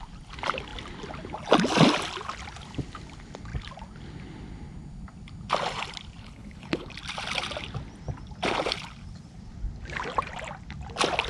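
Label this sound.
fish splashing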